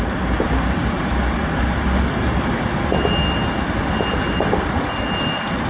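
SA109 diesel railbus pulling slowly out of the station, its engine a low steady rumble, with a few light clicks. A thin high tone comes and goes three times in the second half.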